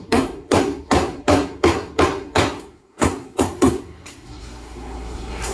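Hammer blows on the edge of a wall opening, about a dozen sharp strikes at a steady pace of a little under three a second, with one short pause, stopping about three and a half seconds in. The wall hole is being widened because a new window air conditioner did not fit. A low steady rumble follows the hammering.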